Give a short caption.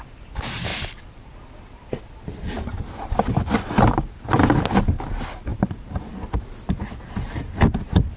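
Irregular knocks, thuds and clicks with short bursts of rustling, like objects being handled and set down, at uneven intervals.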